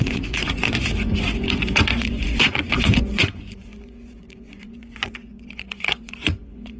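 Tarot cards being shuffled by hand: a rapid run of card clicks and rustling for about four seconds, ending in two sharp snaps, then a few scattered card clicks.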